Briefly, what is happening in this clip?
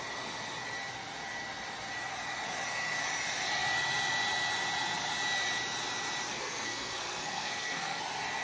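Hand-held hot-air blower running steadily with a thin whine, heat-shrinking a cellophane gift-basket wrap.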